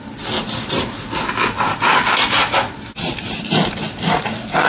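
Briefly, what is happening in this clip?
A kitchen knife cutting through raw pork ribs on a cutting board: irregular sawing strokes and sharp knocks of the blade on the board.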